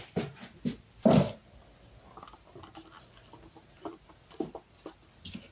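Scattered small clicks and taps of soap-making containers and utensils being handled, with one louder knock about a second in.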